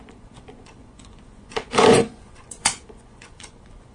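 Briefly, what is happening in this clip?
Light clicks and taps of metal tweezers on the small plastic gears and housing of a quartz clock movement while its gear train is fitted back together.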